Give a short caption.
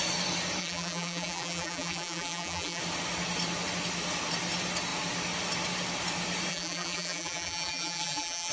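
Tissue-paper converting machinery running: a steady mechanical hum.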